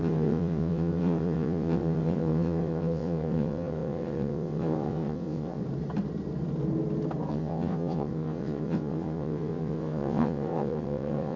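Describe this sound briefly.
Off-road 4x4's engine running at low speed, its pitch rising and falling slowly with the throttle, with scattered light rattles and knocks from the vehicle working over rough ground.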